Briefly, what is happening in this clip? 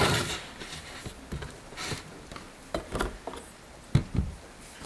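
Coffee gear being handled on a tabletop: scattered light knocks and clicks as a kitchen scale and a steel cup are set down.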